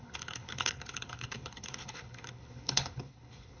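Typing on a computer keyboard: a quick run of key clicks, with one louder click about three seconds in.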